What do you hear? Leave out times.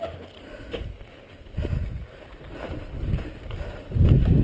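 Mountain bike rolling down rough rock: a low rumble of the tyres and a rattle of the bike and mounted camera.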